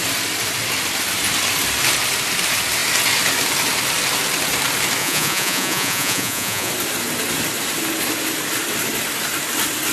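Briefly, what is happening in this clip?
Model trains running on a layout: metal wheels rattling over the rails with an electric motor humming, as a train of tinplate passenger coaches rolls through the station.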